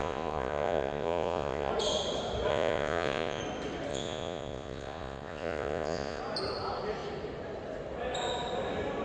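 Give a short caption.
Basketball being dribbled on a hardwood gym floor, with sneakers squeaking and players calling out, echoing in a large hall.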